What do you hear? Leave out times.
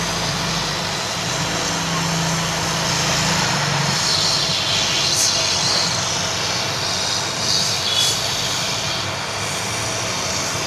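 Hot-air heat gun running steadily: its fan blows a constant rush of air over a low motor hum with a thin steady whine, heating the phone's display to soften the adhesive so the screen can be lifted off.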